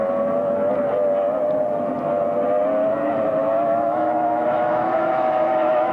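Outboard engines of racing powerboats running flat out at speed: a loud, steady, high-pitched drone whose pitch creeps slowly upward.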